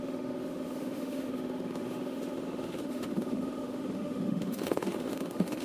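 A fishing boat's small engine runs steadily. A brief rustle and clatter of handling comes about five seconds in.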